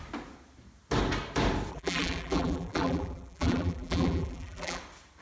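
A run of heavy knocks, about two a second, as the pre-hung front door and its frame are knocked into the rough opening; they start about half a second in and grow weaker near the end.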